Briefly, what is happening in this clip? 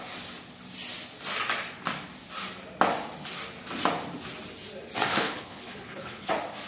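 Broom sweeping a tiled floor.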